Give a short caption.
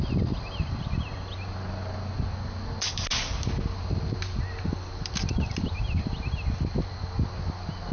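Three shots from a .22 calibre FX Dreamline PCP air rifle with a 700 mm slug liner, firing 17.5-grain slugs.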